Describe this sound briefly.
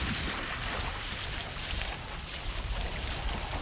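Wind buffeting the microphone over the rush and slap of water against a windsurf board sailing through choppy water, a steady low rumble and hiss with small splashes throughout.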